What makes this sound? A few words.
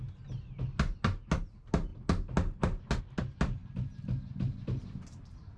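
hammer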